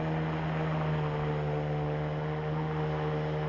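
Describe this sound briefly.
Mercury 25 jet-drive outboard running steadily under way, driving a PVC tunnel boat upstream.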